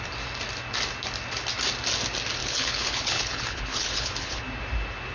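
Scattered light clicks, rattles and rustles of beaded jewelry being handled, over a faint steady background hum.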